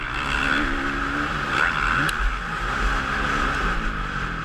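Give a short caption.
Motocross bike engine racing, heard through a helmet-mounted camera: the revs rise and fall over and over as the throttle is opened and closed through turns and jumps, over a steady rush of wind noise and some rattling from the bike over rough ground.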